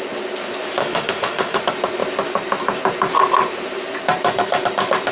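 A kitchen utensil scooping flour, with a rapid run of light clicks and taps against a bowl starting about a second in, over a faint steady hum.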